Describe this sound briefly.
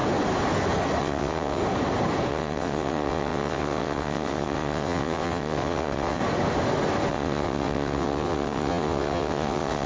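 Postojna Cave tourist train running along its narrow-gauge track.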